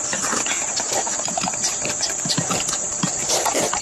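A toddler eating with a spoon from a metal bowl: irregular light clicks and knocks of the spoon against the bowl and of chewing, over a steady high chirring of crickets.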